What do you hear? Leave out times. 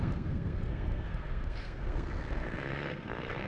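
Dirt bike engine revving up and easing off again and again while riding.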